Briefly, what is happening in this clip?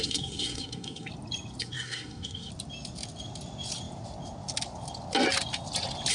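Raw crab pieces being washed by hand in basins of water: splashing and dripping with small clicks and clinks of shells against the pots.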